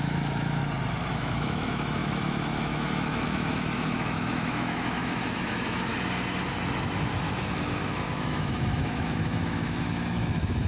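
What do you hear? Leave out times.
Caterpillar 120H motor grader's diesel engine running steadily as the machine grades the gravel shoulder.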